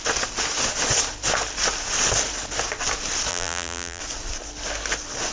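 Bubble wrap and plastic packing rustling and crinkling as hands unwrap a laptop motherboard, with scattered light clicks and taps, the sharpest a little over two seconds in.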